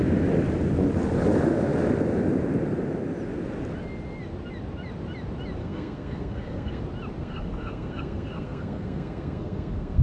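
Sea surf washing on a shingle beach, fading after a few seconds to a faint wash of water with a run of many short, high bird chirps. A bass beat cuts in at the very end.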